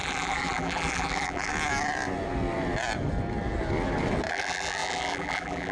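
Small two-stroke moped engine racing under load, its buzzing pitch rising and falling repeatedly as the throttle opens and closes, over a rough rushing noise.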